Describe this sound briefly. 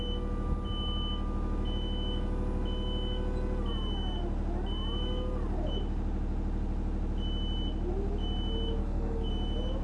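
Genie GS-2646 battery-electric scissor lift raising its platform.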